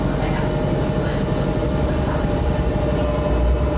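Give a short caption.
Milan Metro Line 3 train running through the tunnel, heard from inside the car: a steady rumble of wheels and motors with a constant whine, growing gradually louder.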